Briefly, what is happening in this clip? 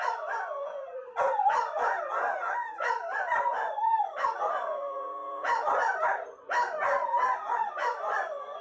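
Two dogs, a husky and a white short-haired dog, howling together in long overlapping howls, their pitches wavering up and down.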